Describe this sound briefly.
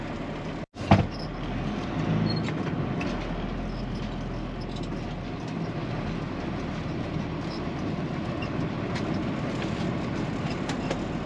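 Peterbilt 379 dump truck's diesel engine running steadily at low revs.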